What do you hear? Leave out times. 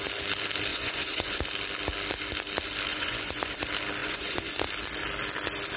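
Electric arc welding on steel reinforcing bar: the arc gives a steady, dense crackling hiss.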